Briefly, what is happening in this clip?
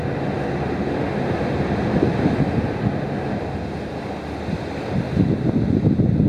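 Wind buffeting the microphone in gusts, over a steady rushing noise.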